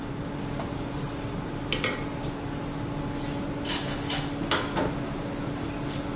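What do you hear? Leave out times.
Dishes clinking.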